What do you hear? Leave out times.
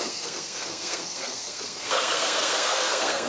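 Water spraying from a garden hose nozzle onto a car's bodywork and windshield, a steady hiss with shifting spatter.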